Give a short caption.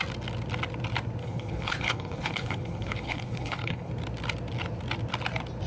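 A 2x2 Rubik's cube being turned by hand.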